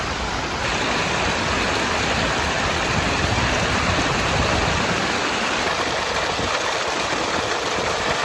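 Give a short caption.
Steady rush of river water flowing below a dam, with wind buffeting the microphone at times. The sound changes abruptly a few times.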